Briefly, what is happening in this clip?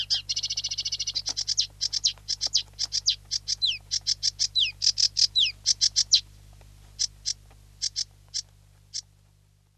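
Ducklings peeping.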